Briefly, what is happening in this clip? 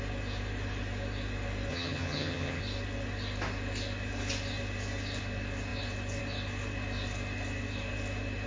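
A steady low hum, with a few faint light taps and ticks scattered through it as pieces of raw meat are set down by hand on thin stretched burek dough.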